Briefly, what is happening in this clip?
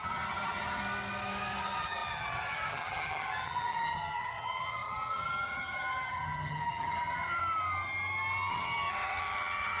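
Sirens of several passing fire trucks and rescue trucks wailing together, overlapping tones rising and falling.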